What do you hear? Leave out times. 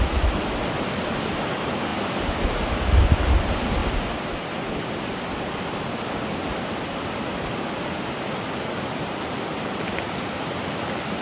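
Steady rushing outdoor background noise.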